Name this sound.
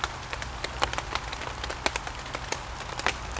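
rain on tarp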